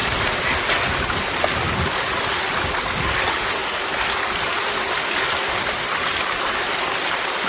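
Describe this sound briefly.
A steady, even hiss with no distinct events.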